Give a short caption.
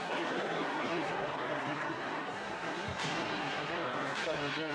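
Ice hockey game sound in an echoing rink.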